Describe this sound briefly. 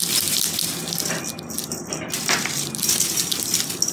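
A crinkly cat teaser toy rustling and crinkling as it is shaken and swung.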